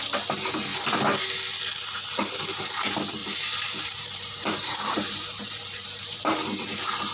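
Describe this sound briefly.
Thick masala sizzling in a metal kadai while a metal ladle stirs boiled quail eggs through it, scraping and tapping against the pan at irregular intervals.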